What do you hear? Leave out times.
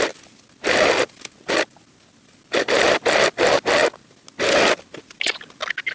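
Irregular short scraping, rustling bursts from muslin fabric being handled and slid across the sewing machine bed under the presser foot, a dozen or so of them.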